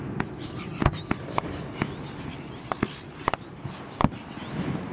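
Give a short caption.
Fireworks going off: about a dozen sharp bangs at irregular intervals.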